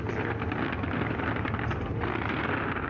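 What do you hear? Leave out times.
Fireworks going off continuously at close range: dense crackling and popping over a low rumble of bangs, with a crowd's voices mixed in.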